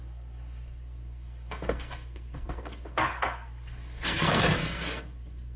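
Crockery handled on a glass-top electric stove: two sharp knocks, then about a second of scraping as a plate slides across the cooktop, and a single thump later, over a steady low hum.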